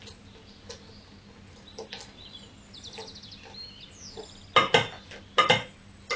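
Wooden spatula knocking and scraping against a glass bowl while stirring chunks of butter and dark chocolate, with a cluster of sharp clicks about four and a half seconds in. Birds chirp faintly in the background throughout.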